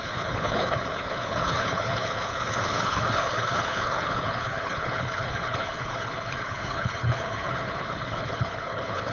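Fast river water rushing and splashing around an inflatable raft as its crew paddles, a steady noisy wash. Three short knocks stand out in the second half.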